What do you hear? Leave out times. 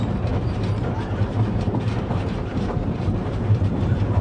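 Narrow-gauge (760 mm) railway carriage running along the track, heard from on board: a steady rumble with many scattered clicks and knocks from the wheels on the rails.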